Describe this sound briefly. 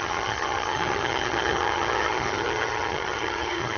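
Electric stand mixer running, its motor whirring steadily as the beater mixes a soft Viennese batter of margarine, sugar and flour in a steel bowl.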